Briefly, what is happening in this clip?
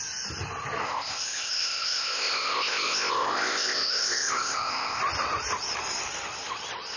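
WLtoys 124019 RC buggy's electric motor whining as it is driven fast over grass, the pitch rising and falling with the throttle.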